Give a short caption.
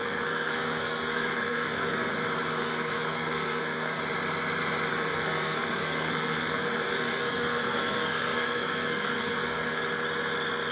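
Rotax 582 two-stroke twin engine of a Buckeye powered parachute running at a steady throttle.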